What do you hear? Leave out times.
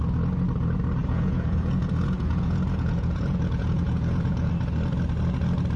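Turbocharged Dodge Viper V10 drag car idling steadily.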